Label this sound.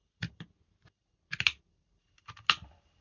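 LEGO bricks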